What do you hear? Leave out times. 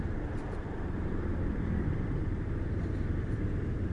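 Steady low rumble of vehicle travel along a city street, with motor traffic around.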